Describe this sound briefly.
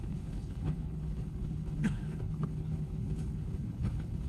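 Airbus A320 cabin noise while taxiing: a steady low rumble of the IAE V2500 engines at idle and the wheels rolling over the taxiway, with a steady hum underneath.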